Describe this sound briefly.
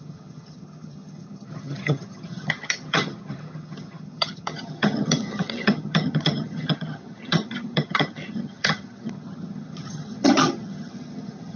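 A wooden spoon knocks, clinks and scrapes against a glass baking dish and a cooking pot as ground meat is spooned out and spread.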